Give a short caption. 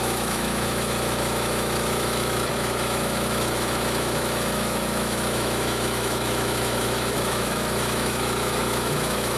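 Multi-blade chopper-shredder grinding machine running steadily at constant speed while being fed, its blades grinding material into a pile at the outlet.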